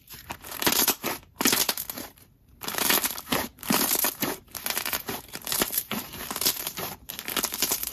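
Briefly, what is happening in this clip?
Thick clear slime mixed with foam beads being squished, pressed and stretched by hand, giving an irregular run of wet bubble pops and slight crunches from the beads, with two short lulls.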